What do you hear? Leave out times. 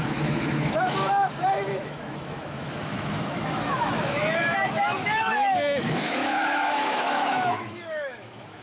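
Classic muscle car engines revving and accelerating past one after another, their pitch rising and falling with each rev.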